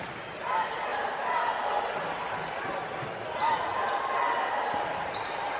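Game sound from a basketball court: the ball being dribbled on the hardwood floor over steady arena background noise.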